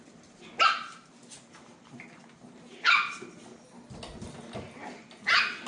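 Chihuahua barking during play: three short, high-pitched barks about two and a half seconds apart.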